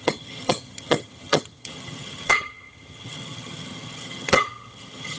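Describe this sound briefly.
An axe driven into a wooden handle block by blows on its poll from a wooden baton and a hammer, splitting the wood down. The sharp strikes come in irregular bursts, sometimes several in quick succession.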